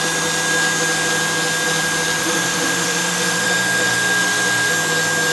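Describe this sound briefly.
Stand mixer motor running steadily at high speed with a constant whine, whipping egg whites and apple purée into marshmallow as the hot agar-sugar syrup is poured in.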